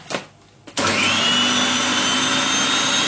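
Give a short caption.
A Bosch kitchen food processor grinding soaked beans into thick akara batter.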